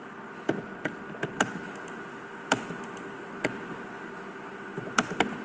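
Computer mouse buttons and keyboard keys clicking at an uneven pace, with a quick run of keystrokes near the end as a command and a number are typed in, over a steady background hum.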